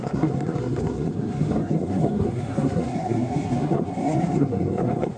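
Riding in an open electric rickshaw (toto): body rattle and road rumble with scattered knocks, joined about one and a half seconds in by a steady high whine.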